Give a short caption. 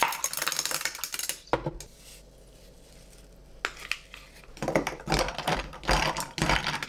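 Ice cubes rattling in a plastic ice bin and clinking into a glass in several stretches of clatter, after a few light knocks.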